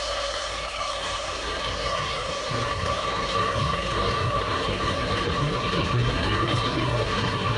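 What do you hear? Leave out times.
A steady electric-motor whine from the starting cart.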